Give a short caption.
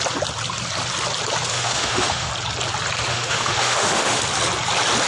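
Small sea waves lapping and washing against the shore, a continuous rushing noise that swells and eases gently, with a faint steady low hum underneath.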